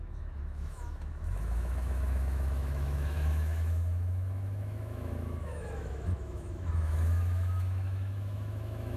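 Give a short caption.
Scania V8 truck engine with an open, straight-through exhaust, heard from the cab.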